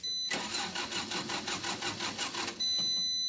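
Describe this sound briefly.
Generator-set control panel buzzer beeping as the key is turned on.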